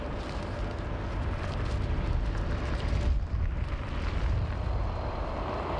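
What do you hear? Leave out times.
Heavy semi-trailer truck's diesel engine running at low speed as the rig drives slowly past, with its multi-axle trailer rolling along the road.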